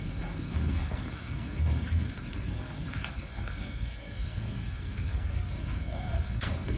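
Insects chirring with one steady high-pitched note, faint under soft low thumps, with a single sharp click near the end.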